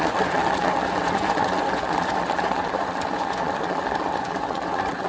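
Mueller food chopper's motor running steadily, its blades whirring through tomato, onion, red pepper and cilantro.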